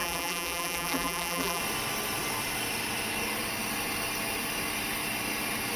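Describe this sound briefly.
CNC vertical milling machine running an end mill through a steel mold block: a steady spindle and cutting noise with faint high tones running through it.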